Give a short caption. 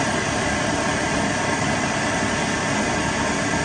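Steady mechanical hum with a hiss, even in level throughout.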